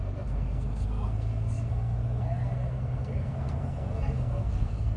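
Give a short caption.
Volvo B9TL double-decker bus's six-cylinder diesel heard from inside the upper deck.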